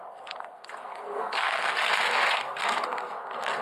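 Plastic courier envelope crinkling and rustling as it is held and slit open with a knife blade; soft at first, then repeated louder bursts of crinkling from about one and a half seconds in.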